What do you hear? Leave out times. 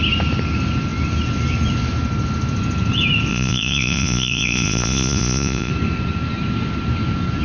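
Songbirds singing.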